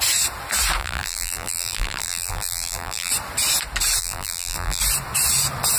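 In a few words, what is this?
spray paint can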